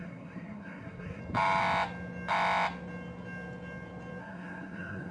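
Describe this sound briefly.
San Diego Trolley Siemens SD100 light-rail train at a platform.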